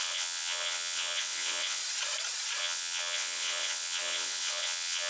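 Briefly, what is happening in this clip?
Model twin-cylinder oscillating steam engine running: a steady hiss with a quick, even ticking rhythm.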